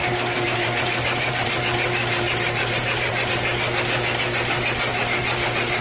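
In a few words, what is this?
engine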